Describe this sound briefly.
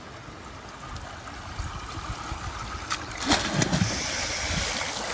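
Steady rushing of pool water.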